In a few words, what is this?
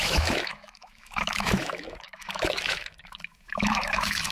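water splashing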